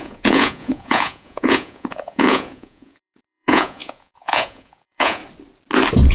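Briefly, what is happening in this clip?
Close-miked chewing of food.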